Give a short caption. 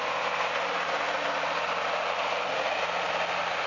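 GAZ-66 off-road truck on wide low-pressure arch tyres, its engine working under load as it drives through mud, the pitch rising and falling with the throttle.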